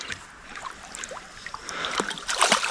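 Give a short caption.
Water splashing with scattered light knocks and rustles as a hooked sooty grunter is brought in at the water's edge.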